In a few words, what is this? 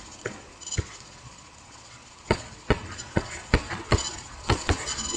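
computer mouse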